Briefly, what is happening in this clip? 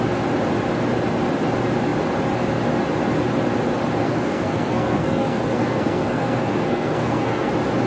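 Steady, loud drone of running ventilation machinery, an even hum with several constant tones.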